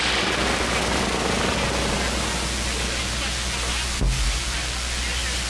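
Steady outdoor noise over a flock of free-range hens in a field, with two sharp knocks, one about three and a half seconds in and one near the end.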